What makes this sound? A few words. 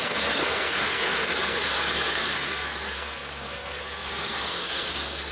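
vacuum cleaner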